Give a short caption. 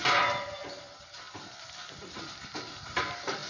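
Bullock cart drawn by a pair of bullocks rolling over a rough dirt track: an irregular clatter of knocks, rattles and creaks from the cart and its wooden yoke.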